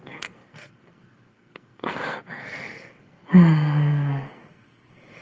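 A voice performer's breathing close to the microphone: a few faint clicks, a sharp breath about one and a half seconds in, then a voiced sigh about a second long that falls slightly in pitch, and a faint breath out near the end.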